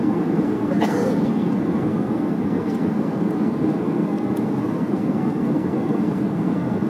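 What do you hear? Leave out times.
Steady cabin noise of a jet airliner on descent: a low engine and airflow roar with a faint high whine over it at times.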